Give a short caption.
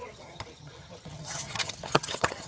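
Basketball dribbled repeatedly on a hard court.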